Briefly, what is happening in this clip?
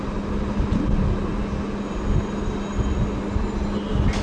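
A single sharp tap of a hand on the upturned pudding mould resting on a porcelain plate, over a constant low rumbling noise on the microphone.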